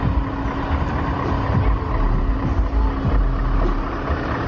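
Heavy diesel truck engines running, a steady drone with a deep rumble underneath.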